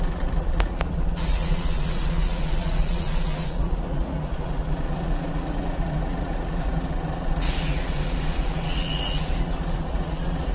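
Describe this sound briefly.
Scania CL94UB city bus heard from inside the cabin: its diesel engine runs with a steady low hum.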